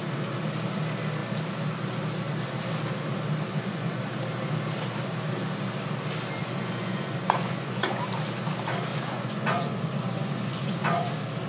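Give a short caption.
Metal utensils and dishes clinking and knocking at a food stall.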